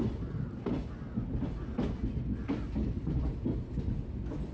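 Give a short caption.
Passenger train running, heard from on board: a steady low rumble of the coach.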